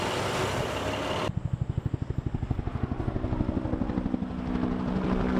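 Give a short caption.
Heavy diesel fire trucks passing one after another: a fire engine, an International wildland fire engine, and a Kenworth tractor-trailer hauling a bulldozer, their engines running, with the sound changing abruptly between takes.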